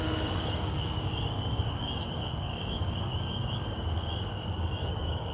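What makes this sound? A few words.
RC airplane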